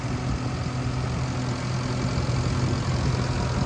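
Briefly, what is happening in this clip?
Ravo 540 STH street sweeper's engine idling steadily.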